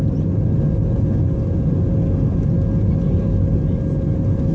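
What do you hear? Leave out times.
Airbus A320 cabin noise on the ground: the engines and rolling gear give a steady deep rumble with a constant whine over it, holding one level without rising.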